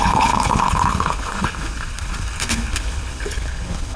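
Cola poured from a can into a glass mug, the stream splashing and crackling for about the first second, then the carbonation fizzing as the foam head settles. A single sharp click near the end.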